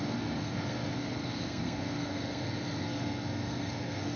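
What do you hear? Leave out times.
Steady mechanical drone with a constant low hum, like a running engine or motor, unchanging throughout.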